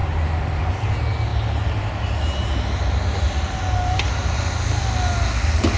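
Wind rumbling on the microphone, low and unsteady, with a couple of faint clicks in the second half.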